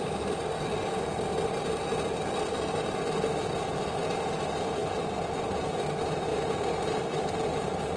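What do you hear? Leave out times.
Shielded metal arc (stick) welding with an E6010 electrode, run at about 75 amps on an ESAB Renegade: a continuous crackling arc as the root pass is laid into 4-inch schedule 40 steel pipe.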